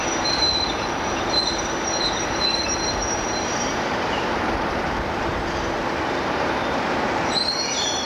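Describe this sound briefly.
Class 37 diesel locomotives running at a station platform.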